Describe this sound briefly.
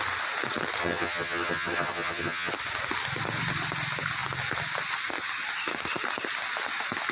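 Heavy rain falling steadily on wet paving and open lake water, an even hiss full of fine drop impacts.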